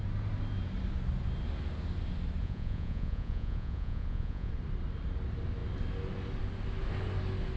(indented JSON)
{
  "title": "Zhongzheng Rd., Shilin Dist., Taipei City - Traffic sound and pedestrian",
  "date": "2016-12-28 16:25:00",
  "description": "Traffic sound, pedestrian",
  "latitude": "25.09",
  "longitude": "121.52",
  "altitude": "12",
  "timezone": "GMT+1"
}